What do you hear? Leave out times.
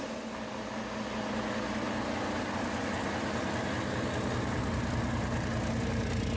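A used 2020 Volvo D13M inline-six turbodiesel, with 500,000 miles on it, running steadily on a test stand. The seller rates it as running excellent.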